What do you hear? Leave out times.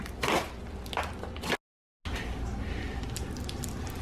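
Hands squishing and pressing thick slime loaded with foam beads and clay charms, giving irregular crunchy crackles and sharp pops.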